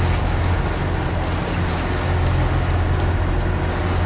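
Steady low drone of a boat under way, with wind and rushing water around the hull.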